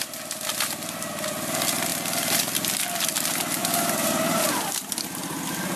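Engine of a twin-tracked ATV running under load while it pushes through brush, with branches and twigs cracking and snapping against it. The engine note dips briefly about four and a half seconds in, then picks up again.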